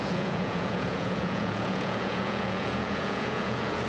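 Several hobby stock race cars running at speed together, their engines blending into one loud, steady engine sound.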